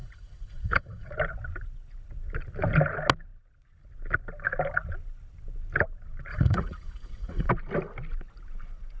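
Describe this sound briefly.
Outrigger canoe paddle strokes heard close up from the paddle itself.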